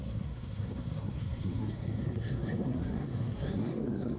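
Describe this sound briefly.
Model airplane's motor and propeller whining high overhead, the pitch wavering up and down as it flies.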